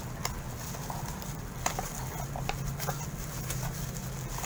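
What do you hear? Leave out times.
Light crinkling of a small plastic bag and scattered soft clicks of plastic and cardboard packaging being handled, as a wireless mouse goes back into its box, over a low steady hum.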